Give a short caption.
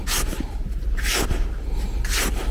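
Digging into dry beach sand with a hand-held digging tool.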